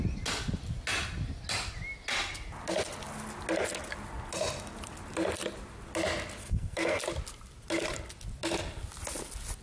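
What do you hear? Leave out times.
A heavy chopper knife forged from a truck leaf spring, chopping into green wood.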